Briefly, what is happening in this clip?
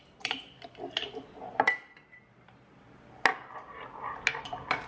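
Kitchen clatter: a metal spoon and a glass jar clinking against a ceramic mug, in many short, irregular taps.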